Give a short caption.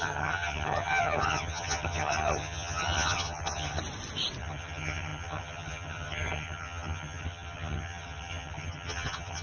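Domestic geese honking.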